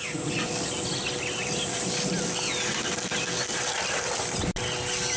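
Outdoor rural ambience: scattered bird chirps and calls over a steady background hiss, with a brief dropout about four and a half seconds in.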